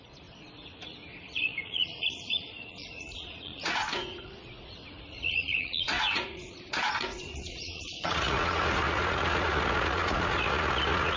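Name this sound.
motor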